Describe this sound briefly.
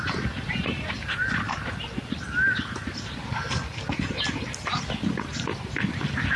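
Scattered, uneven taps and knocks of relay batons striking a volleyball along an asphalt track.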